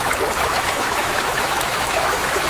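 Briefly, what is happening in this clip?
Aquarium water trickling and bubbling steadily, with a fine crackle of small splashes.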